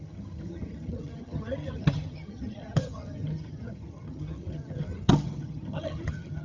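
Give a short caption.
Volleyball being struck by players' hands and arms during a rally: six sharp slaps at uneven gaps.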